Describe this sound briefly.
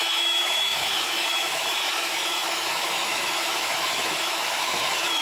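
Electric hand mixer running steadily with a high whine, its beaters whisking through batter in a bowl.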